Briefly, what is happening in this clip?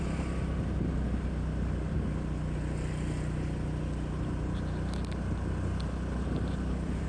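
Honda PCX scooter's single-cylinder engine running steadily while under way.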